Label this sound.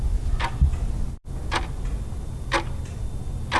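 clock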